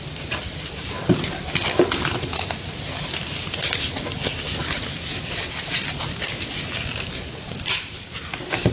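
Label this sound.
pocket knife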